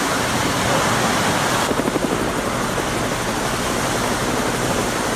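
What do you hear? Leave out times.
Helicopter rotor and engine noise over rushing sea and wind.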